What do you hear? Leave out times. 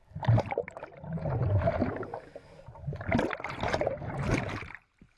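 Scuba diver breathing through a regulator underwater.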